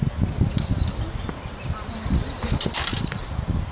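Wind buffeting the microphone, with a quick cluster of sharp metallic clicks about three seconds in as the rapier blades meet.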